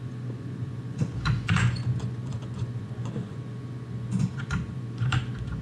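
A few faint, scattered computer keyboard keystrokes during code editing, irregularly spaced, with the loudest pair of clicks a little under one and a half seconds in.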